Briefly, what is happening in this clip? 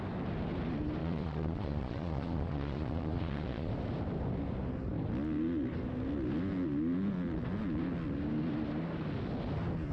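Dirt bike engine heard from the bike itself, revving up and down again and again as it is ridden hard around a motocross track.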